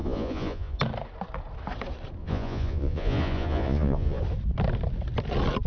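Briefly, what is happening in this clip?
Snowboard riding.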